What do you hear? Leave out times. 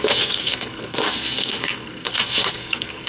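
Card-backed craft die package being handled and turned over in the hands: irregular light clicks, taps and rustles of card and packaging.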